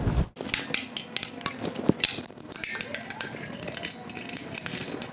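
Small metallic clicks and clinks of stainless-steel hose fittings being handled and fitted together at the fermenter's bottom port and the pump.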